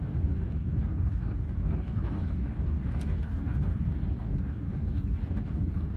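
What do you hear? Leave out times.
Cabin noise of an Airbus A380-800 during takeoff: a loud, steady, low rumble of its Rolls-Royce Trent 900 engines and the airframe, with a few faint clicks and rattles.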